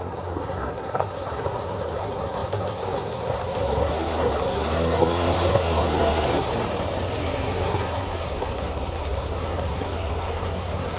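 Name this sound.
SUV engine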